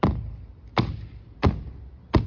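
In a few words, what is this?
branch on canvas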